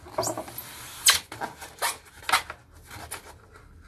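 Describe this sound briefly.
Expanded polystyrene (Styrofoam) shipping box being worked open by hand and with a knife: irregular scraping and tearing strokes of blade and foam.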